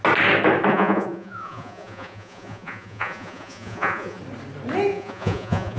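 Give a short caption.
A carom billiards shot: short clicks of cue and ivory-hard balls.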